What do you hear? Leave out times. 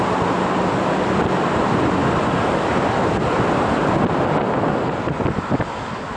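Wind buffeting an outside car-mounted camera's microphone, mixed with tyre and road noise from the moving car.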